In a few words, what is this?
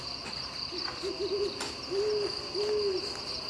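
owl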